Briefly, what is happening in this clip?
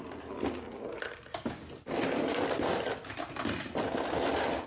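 Loose hard plastic toy parts of a vintage Micronauts Battle Cruiser rattling and knocking together in a cardboard box as the box is handled and moved, with the cardboard scraping.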